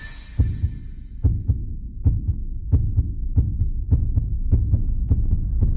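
Low, throbbing bass pulses with short sharp ticks about three a second, starting under half a second in: a heartbeat-like soundtrack beat.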